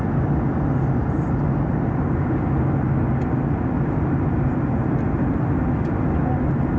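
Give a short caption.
Jet airliner cabin noise at a window seat. First the engines run on the ground with a steady whine.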